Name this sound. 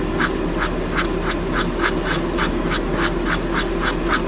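colored pencil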